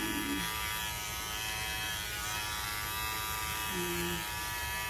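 Electric dog grooming clippers running with a steady buzz as they shave the hair from between a small dog's paw pads.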